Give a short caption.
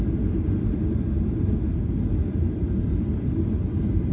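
Steady low rumble of a Boeing 737 airliner heard from inside the cabin as it rolls out and slows on the runway after touchdown: engine and wheel noise.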